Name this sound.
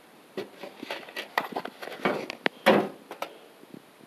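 clicks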